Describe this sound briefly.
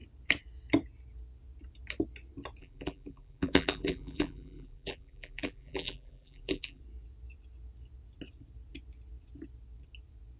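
Small scattered clicks and taps of fingers and parts handling an opened Google Pixel 7 Pro as its main board is worked loose and lifted out of the frame.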